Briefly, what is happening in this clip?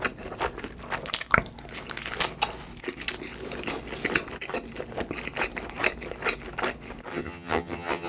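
Biting and chewing a large slice of cheese pizza with a charred crust: a steady run of wet, crackly chewing clicks.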